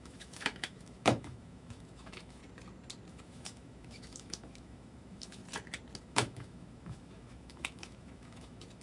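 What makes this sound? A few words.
trading cards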